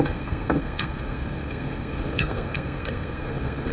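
A few faint, sharp clicks and light taps from a small diecast toy car being handled and pressed together by gloved hands. The clearest clicks come about a second in and near two and a half seconds.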